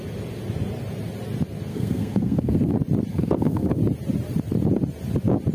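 Wind buffeting the microphone: a loud, gusty low rumble that swells and dips, stronger in the second half.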